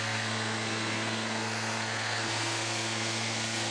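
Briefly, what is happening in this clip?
Steady cabin drone of a light twin-engine piston aircraft in flight.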